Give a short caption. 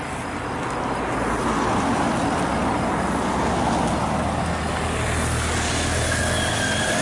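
Race convoy vehicles, cars and a motorcycle, driving past close by behind a cycle race.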